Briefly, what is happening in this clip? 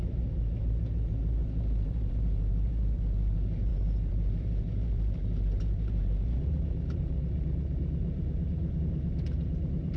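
Race car engine idling loudly inside the cockpit.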